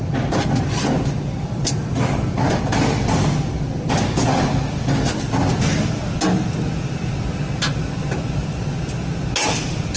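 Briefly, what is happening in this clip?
Irregular tapping and knocking, with a few sharper knocks standing out, over a steady low hum.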